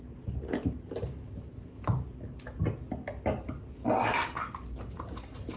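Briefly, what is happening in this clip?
Rottweiler puppy retching.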